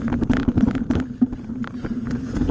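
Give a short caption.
Bicycle riding fast along a bumpy dirt woodland trail: tyres running on the dirt with a steady drone, frequent clicks and rattles from the bike jolting over roots and bumps, and wind on the microphone.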